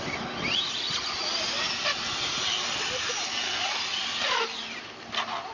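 Radio-controlled trucks accelerating, their motors whining in pitch glides that rise and fall, with a loud rushing noise that drops away about three-quarters of the way through.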